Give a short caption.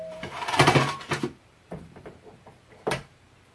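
Craft tools being picked up and set down on a table.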